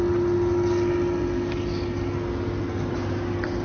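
Steady mechanical hum of a shop interior with one constant mid-pitched tone over a low drone, the kind of room tone that ventilation or air-conditioning plant gives.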